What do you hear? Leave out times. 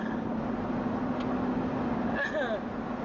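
Steady road and engine drone inside a moving SUV's cabin on the highway, a low even hum that slowly grows louder.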